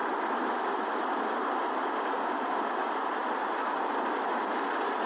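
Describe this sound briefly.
Steady roar of sea surf and wind at the shore.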